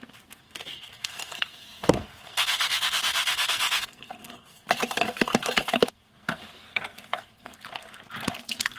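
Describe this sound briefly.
Hands working a fresh squirrel skin and hide.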